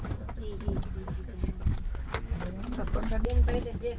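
Indistinct voices in an aircraft cabin over a low, steady rumble, with a few sharp clicks.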